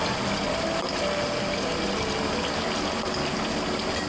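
Mutton curry bubbling in an open pressure cooker on the heat, its oil separated from the gravy. Two sharp clicks, about a second in and just past three seconds, from the spoon against the pot as onion-almond-yogurt paste is added.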